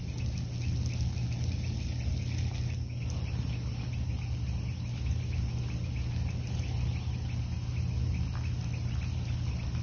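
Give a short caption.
Garden hose spray nozzle running steadily, a faint even hiss of water spraying onto potted plants and soil, with a low steady hum underneath.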